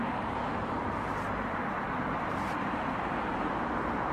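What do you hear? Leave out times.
Steady road traffic passing on a main road, mostly an even rush of tyre and engine noise.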